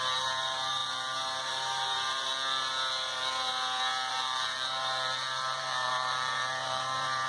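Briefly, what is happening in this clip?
Small internal-combustion model engine of a garden-scale live diesel locomotive running steadily, a high buzz with many overtones that wavers slightly in pitch as the locomotive travels along the track.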